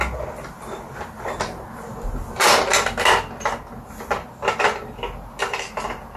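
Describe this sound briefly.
Plastic toy aeroplane being handled: an irregular series of sharp clicks and knocks.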